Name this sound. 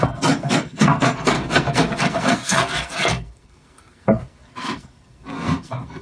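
chisel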